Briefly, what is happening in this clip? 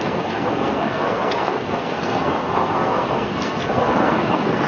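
Strong wind blowing over the microphone.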